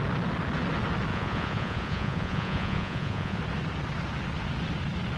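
Rough sea: big waves breaking and churning, with strong wind rumbling on the microphone. The sound is steady and loud throughout.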